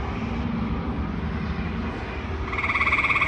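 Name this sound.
frog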